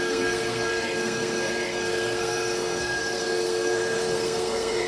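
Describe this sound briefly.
CNC machine milling hardwood: a palm router spinning a small two-flute carbide bit runs steadily, over the rush of a dust-collection vacuum and a wavering whine from the machine's stepper motors as the gantry moves.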